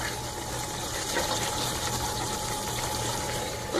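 Spice masala with a lot of water in it bubbling steadily in a kadai on high heat. Near the end comes a short clatter as the glass lid with its steel knob is set back on the pan.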